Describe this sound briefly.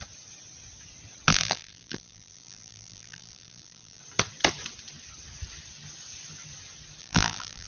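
Hatchet chopping into a log to split it into firewood.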